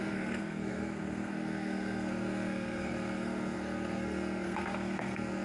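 A steady, even hum holding several fixed pitches, with a few short sharp clicks about five seconds in.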